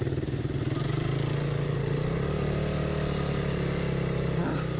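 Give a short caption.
Suzuki Raider 150's carburetted single-cylinder engine running close up, its pitch rising and falling again and again as the throttle is worked. The bike is fighting for grip on a slippery dirt track.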